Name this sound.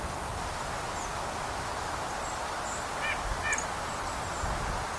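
nuthatch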